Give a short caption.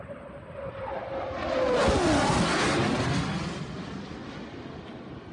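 F/A-18 Hornet jet making a low pass.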